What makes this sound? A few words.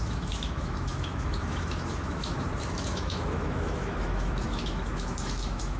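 water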